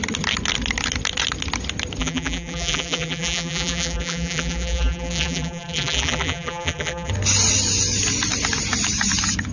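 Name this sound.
spray paint can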